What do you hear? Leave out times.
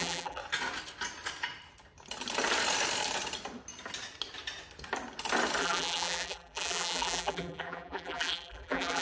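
Chain hoist on a gantry crane lifting a roughly 840-pound snowplow.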